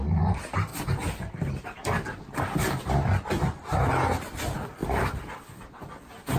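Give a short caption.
A golden retriever and a yellow Labrador wrestling.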